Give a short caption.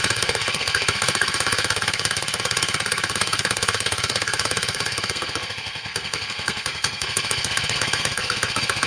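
1944 J.A.P. Model 3 small pushrod four-stroke stationary engine running on its first starts after restoration, with a quick, even exhaust beat and still untuned.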